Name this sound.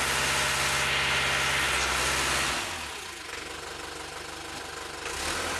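wheel loader engine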